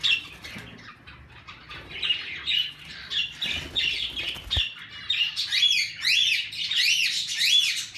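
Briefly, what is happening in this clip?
Mixed aviary birds (budgerigars, cockatiels and zebra finches) chirping and chattering without a break.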